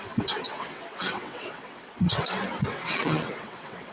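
A few faint clicks and soft knocks: the sharpest about half a second in, two more between two and three seconds in, with fainter clicks between.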